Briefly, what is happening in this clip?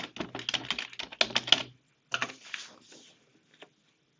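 Typing on a computer keyboard.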